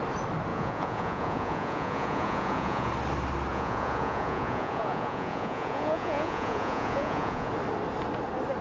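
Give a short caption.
Running noise of a moving city transit vehicle heard from inside the passenger cabin, a steady rumble and rattle.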